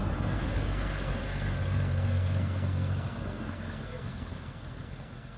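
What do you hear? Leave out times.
Street sound.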